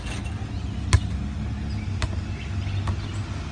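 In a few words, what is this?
basketball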